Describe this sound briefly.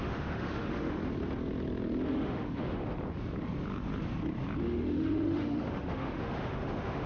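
Off-road racing motorcycle's engine heard from the rider's helmet camera, its pitch rising and falling over and over as the rider opens and closes the throttle and shifts along the dirt course.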